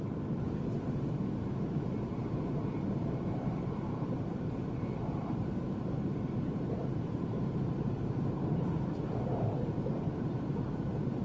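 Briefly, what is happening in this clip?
Steady running noise of an E2 series Shinkansen train at speed, heard from inside the passenger cabin: a low, even rumble of wheels on rails and passing air.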